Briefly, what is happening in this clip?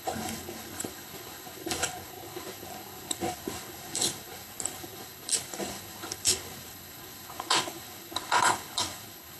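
Crisp crunching bites and chewing of hard white chips, with the chips scraped and tapped against a small clay pot as they are dipped in paste.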